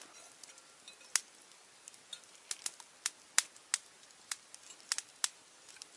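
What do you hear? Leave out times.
Open wood campfire crackling, with irregular sharp pops and snaps.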